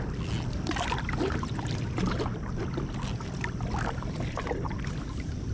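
Water splashing and lapping around an inflatable kayak in short, irregular bursts over a steady low rumble.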